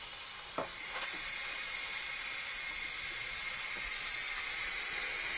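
A 3-quart Instant Pot's steam release valve venting the remaining pressure after a ten-minute natural release, a steady high hiss of escaping steam. It starts faint and turns much louder after a click about half a second in.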